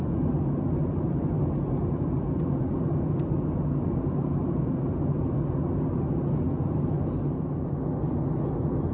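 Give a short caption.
Steady cabin noise of a Boeing 737-8 MAX in flight: the hum of its CFM LEAP-1B jet engines mixed with the rush of air over the fuselage.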